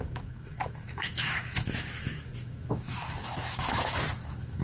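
A picture book's paper page being turned by hand: a few soft clicks and a faint paper swish about three and a half seconds in.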